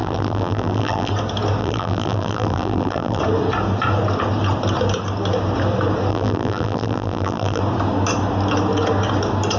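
A metal fork stirring thick mayonnaise-based green sauce in a ceramic bowl: irregular light clicks and scrapes of the fork against the bowl, over a steady low hum.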